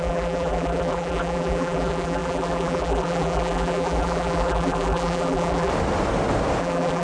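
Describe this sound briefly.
A steady rushing rumble with no distinct tones, slowly growing a little louder.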